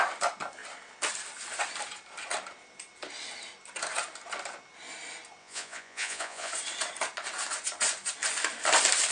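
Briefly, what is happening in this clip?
Aluminium foil trays crinkling and rustling as chicken fillets are pressed and turned in blended tortilla-chip crumbs.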